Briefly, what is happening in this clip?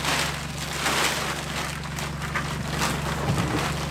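Chicken feed being scooped out of a woven bulk tote bag into plastic buckets.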